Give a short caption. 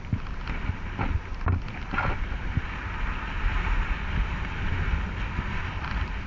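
Mountain bike rolling along a dirt and gravel trail: wind rushing over the camera microphone over steady tyre noise.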